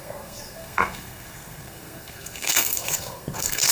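Green slime with black beads mixed in, stretched and squeezed by hand, giving sharp pops and crackles: a single pop about a second in, then a quick cluster of them from near three seconds on.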